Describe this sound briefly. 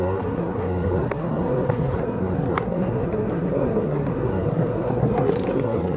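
Vehicle moving along a road.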